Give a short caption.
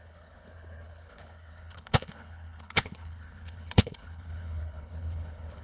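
KMR cordless gas-powered fencing stapler firing staples.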